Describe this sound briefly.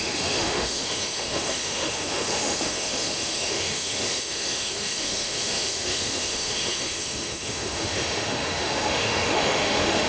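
Freight train of loaded tank cars and covered hoppers rolling past close by: a steady loud rumble of steel wheels on rail with clickety-clack over the rail joints.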